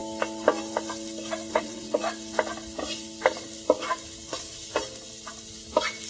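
Wooden spatula stirring minced garlic and chili as they fry in a wok: irregular knocks and scrapes of the spatula against the pan, about two a second, over a steady sizzle.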